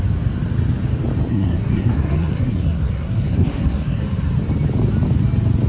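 Loud, steady low rumble of wind buffeting a handheld microphone outdoors.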